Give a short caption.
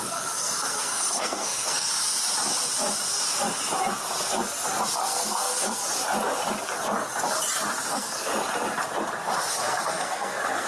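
Steam locomotive pulling away with a train, its exhaust beats coming quicker and louder as it gathers speed, with steam hissing.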